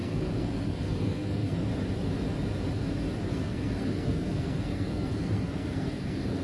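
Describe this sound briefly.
Road vehicle driving at a steady cruising speed: a continuous low engine hum over tyre and road noise.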